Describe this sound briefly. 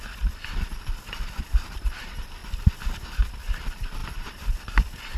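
Mountain bike ridden fast over a rough cross-country trail.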